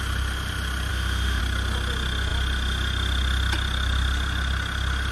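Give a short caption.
Land Rover Discovery's engine running low and steady as the 4x4 crawls slowly over uneven ground, with a steady high whine above the engine note.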